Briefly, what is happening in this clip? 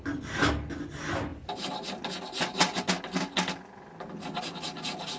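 A beech hammer-handle blank in a bench vise being shaved down by hand with an edged tool: repeated scraping cutting strokes that peel off curled shavings.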